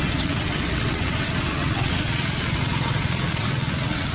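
A motor engine running steadily: a low, even hum with a hiss over it that neither rises nor falls.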